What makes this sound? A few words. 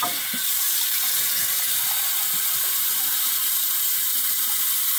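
water tap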